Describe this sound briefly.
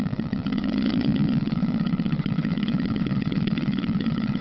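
Radio-controlled model aeroplane's engine running as the plane taxis, a steady buzz whose pitch wavers up and down with the throttle and that grows louder as the plane comes closer.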